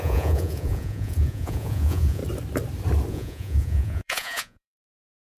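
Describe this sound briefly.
Handling noise and low wind rumble on a body-worn camera's microphone, with rustling and a few light clicks.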